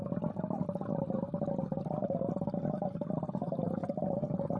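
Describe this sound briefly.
Water bubbling and churning in a fish tank, heard muffled through a phone's microphone held underwater. The burbling is continuous.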